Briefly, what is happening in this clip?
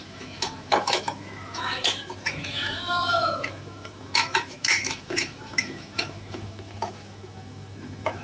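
Irregular clicks and taps of hands pushing motorcycle wiring connectors together and handling the plastic headlight housing, with a few short squeaks.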